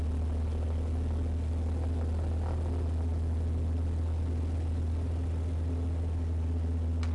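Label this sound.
drone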